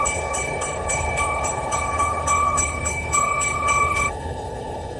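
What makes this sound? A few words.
crossing bell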